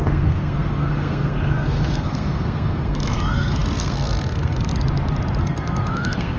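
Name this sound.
bird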